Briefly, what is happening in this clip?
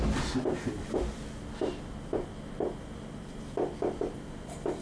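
Marker writing on a flip-chart easel: a run of faint, short taps and scratches at an uneven pace.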